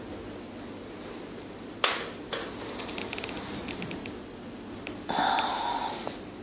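Handling noises at the aquarium as a cucumber slice goes into the tank: a sharp knock, a run of light clicks, then a brief hiss about a second long.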